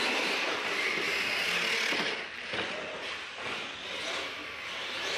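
Radio-controlled monster trucks driving hard across a concrete floor, their motors and tyres making a loud rushing noise. It starts abruptly just after the start and swells and dips as the trucks run.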